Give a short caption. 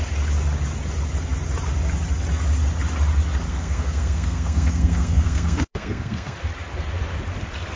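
Wind buffeting the microphone over the wash of small sea waves against shoreline rocks.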